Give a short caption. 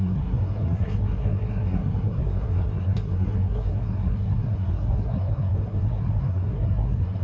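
Steady low running rumble of a train heard from inside the driver's cab, with scattered light clicks and knocks from the wheels and track.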